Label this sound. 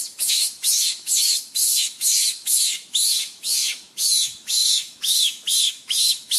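animal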